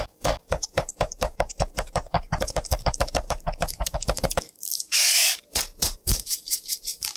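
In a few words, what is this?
food preparation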